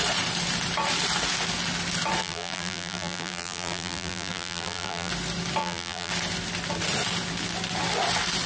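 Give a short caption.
Fried rice being stirred and tossed with two wooden spatulas in a stainless steel pan.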